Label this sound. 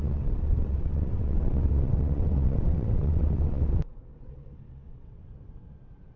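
motorcycle engine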